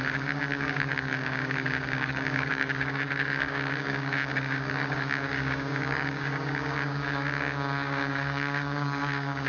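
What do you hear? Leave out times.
Electric motors and propellers of a multirotor drone running steadily in flight: a constant whine at an even pitch, picked up close by the drone's onboard camera.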